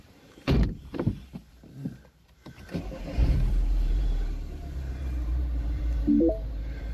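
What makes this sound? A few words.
car engine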